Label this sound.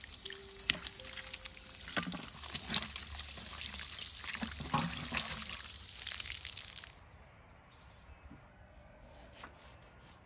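water, knife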